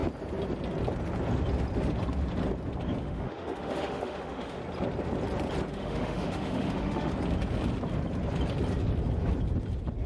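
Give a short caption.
Open-sided tour jeep on the move, its engine and road noise mixed with wind buffeting the microphone.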